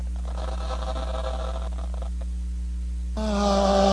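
Steady low electrical hum in a quiet pause. About three seconds in, a man starts singing a long held note through the microphone and it gets louder.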